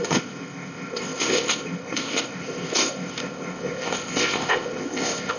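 Hands working at a plastic-wrapped cardboard mattress box: irregular scraping and clicking of cardboard and wrapping, with one sharp snap about two and a half seconds in.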